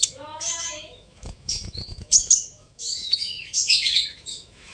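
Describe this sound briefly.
Van Hasselt's sunbird (kolibri ninja) chirping and trilling in fast, high-pitched runs, broken by short pauses.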